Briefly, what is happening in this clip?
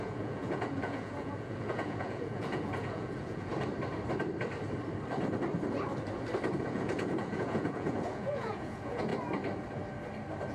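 Kintetsu rapid express train running at speed, heard from inside the passenger car: a steady rumble with wheels clicking over rail joints.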